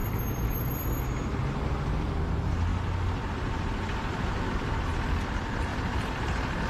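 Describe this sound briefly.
City street traffic: a steady din of road noise and engines.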